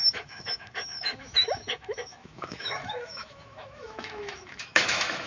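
Puppies whimpering faintly: thin, high wavering whines in the first couple of seconds, then a lower whine that falls in pitch. A brief rustle comes about five seconds in.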